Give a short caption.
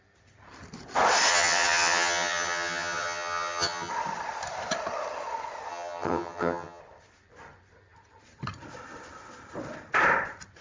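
Knocks and clicks of handling on a wood lathe.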